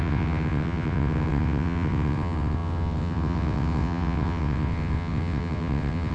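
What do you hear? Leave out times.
Motorcycle engine running steadily at cruising speed, heard from the bike, with an unbroken low engine note.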